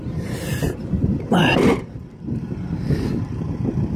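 A man's loud, breathy sigh just under two seconds in, after a brief hiss of handling noise.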